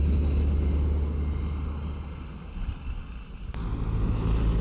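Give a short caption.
UAZ van driving past close by on a snowy road.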